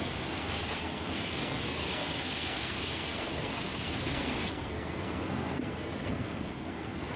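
Steady rushing hiss of workshop background noise that cuts off suddenly about four and a half seconds in, followed by a single short knock.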